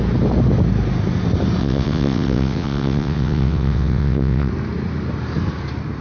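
Car running, heard from inside the cabin: a steady low rumble of engine and road noise, with a few short knocks scattered through it.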